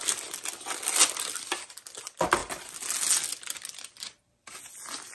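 Plastic packaging crinkling and rustling as a plastic-wrapped compact umbrella is handled, with irregular crackles and a single dull thump about two seconds in.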